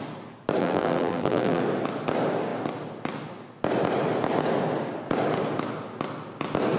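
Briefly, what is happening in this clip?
A 30-shot consumer firework cake firing.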